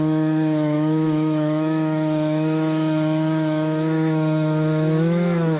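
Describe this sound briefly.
Dirt bike engine revving hard while struggling through deep, wet mud.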